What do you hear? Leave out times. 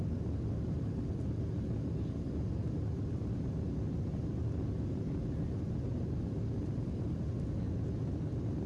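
Steady low rumble of a Boeing 737-700's CFM56-7B jet engines and rushing air, heard from inside the passenger cabin.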